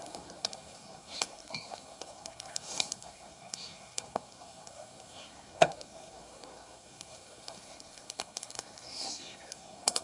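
Irregular sharp clicks and clinks from cooking at a wood-fired clay stove with an iron griddle, with one louder knock about five and a half seconds in.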